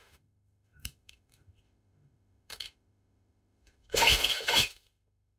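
Fried banana chips rustling and clinking against the sides of a steel pot as a hand stirs them: a few faint clicks, then a louder crackly rustle lasting about a second a little past the middle.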